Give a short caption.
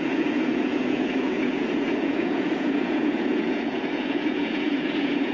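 A train running: a steady, even noise with no clear beat.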